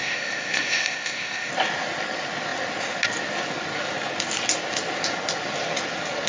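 Hedgehog chewing soft red fruit: irregular wet smacking clicks, with one sharp, loud click a little after three seconds in and a quick run of clicks about a second later.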